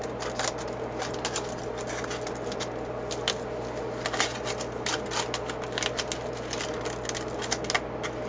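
Tiny scissors snipping and trimming thin aluminum foil: many quick, irregular snips.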